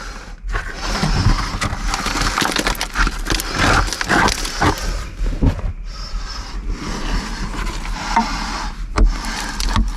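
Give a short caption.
Irregular sharp knocks and clinks of hard objects.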